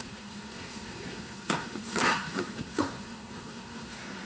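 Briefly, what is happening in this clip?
Plastic clicks and handling noise from a DJI Mavic Air remote controller and its micro-USB lead being plugged in and turned over in the hands.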